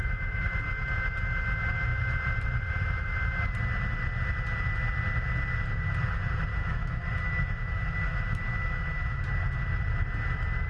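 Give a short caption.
GreenWing eSpyder's electric motor and propeller running under power, with steady high whining tones over heavy wind rumble on the microphone.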